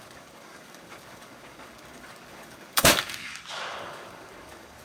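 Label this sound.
rifle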